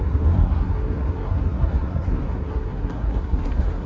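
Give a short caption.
1980 BMW E23 735i's straight-six engine running at a steady cruise, heard from inside the cabin along with a low tyre and road rumble.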